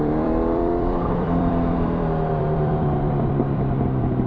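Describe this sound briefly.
Motorcycle engine heard from on board, running at a steady pace.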